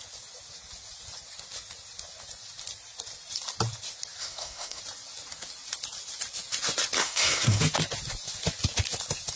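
Moss being pulled up by hand and dry fallen leaves rustling and crunching, in scattered crackles with a soft thud about four seconds in and a burst of louder crackles around seven to eight seconds in.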